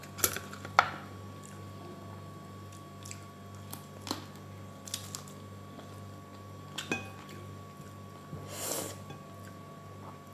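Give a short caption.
Eating prawns and rice by hand: quiet chewing and mouth sounds with scattered short clicks and clinks against a ceramic plate and sauce bowl.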